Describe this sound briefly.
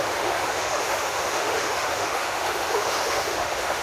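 Shallow creek running steadily over a rocky bed: an even, continuous babble of water.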